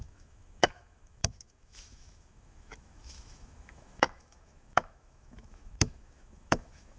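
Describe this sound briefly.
Hand axe chopping into the base of a tree trunk.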